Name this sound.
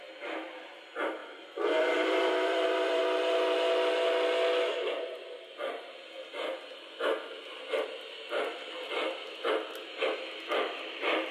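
model train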